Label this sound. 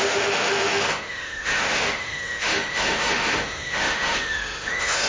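sander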